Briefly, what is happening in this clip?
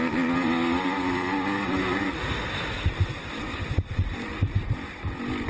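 Honda racing quad's engine heard from on board, revving up and falling back again and again as the throttle is opened and shut through the turns and jumps, with rushing wind noise.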